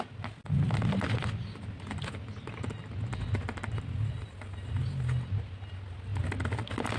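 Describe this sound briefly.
Tape-covered paper squishy being pressed and squeezed by fingers.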